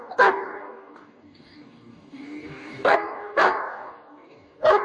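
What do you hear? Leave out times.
Rottweiler barking in pairs.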